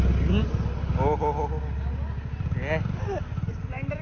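Low, steady engine rumble of street traffic, loudest in the first second as a school bus passes close by, with short bits of speech over it.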